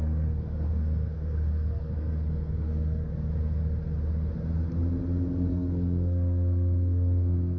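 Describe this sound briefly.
A twin-engine piston airplane's engines and propellers droning in the cockpit.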